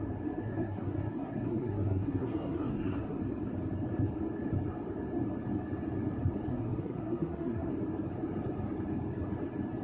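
Single-engine propeller airplane's piston engine and propeller running steadily, with a thin steady high tone over the engine noise.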